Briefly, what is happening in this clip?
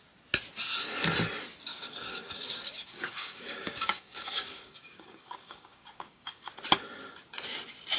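Small hard plastic 1:18 scale barrier pieces being handled and fitted together: scattered sharp clicks and knocks of plastic on plastic and on the tabletop, with rubbing and scraping between them.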